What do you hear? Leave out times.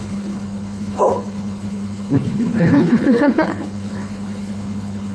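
A woman's voice making short, abrupt wordless yelps.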